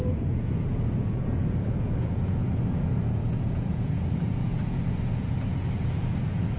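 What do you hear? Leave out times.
Combine harvester heard from inside its cab while cutting corn: a steady, loud low drone of engine and machinery, with faint scattered ticks.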